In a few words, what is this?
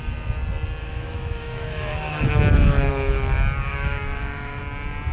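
model airplane engine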